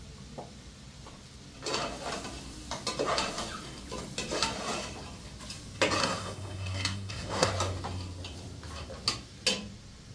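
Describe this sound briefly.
A metal spoon clinking against a steel cooking pot.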